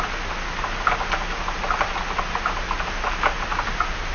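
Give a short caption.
Typing on a mechanical keyboard with silent red switches that have been lubed and fitted with light SPRIT 20CN 25S springs (20 g actuation, 25 g bottom-out).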